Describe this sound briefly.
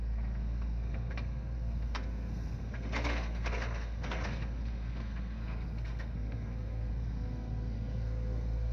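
Hydraulic excavator with a log grapple running steadily, with repeated knocks and clatters as logs are gripped, swung and set down on a truck bed.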